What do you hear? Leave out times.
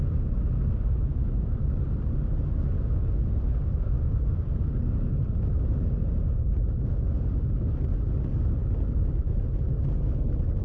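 A motorcycle cruising at steady road speed, heard from the rider's seat: its engine running steadily under heavy wind rumble on the microphone, all a dense, unbroken low rumble.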